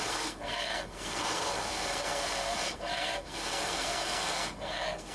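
A person breathing close to the microphone. There is a run of noisy breaths with short pauses about every two seconds.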